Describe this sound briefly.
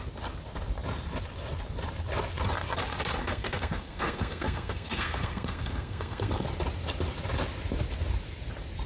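Horse's hooves striking a dirt-and-gravel lunging ring as it canters on the lunge line.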